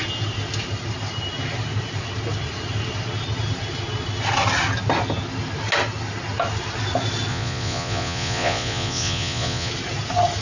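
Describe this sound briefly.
A wooden spatula scraping and knocking against a metal frying pan as cooked corn and chicken filling is scooped out.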